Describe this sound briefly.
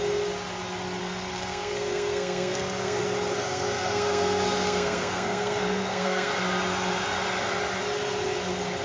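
Riccar Vibrance Classic upright vacuum cleaner running on carpet: a steady motor hum with a rushing airflow noise that swells and eases as it is pushed back and forth.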